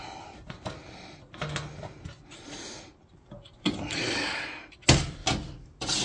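Handling noise against a sheet-metal air handler cabinet: a run of sharp knocks and clunks with scuffing and rubbing between them, the loudest about three and a half and four and a half seconds in.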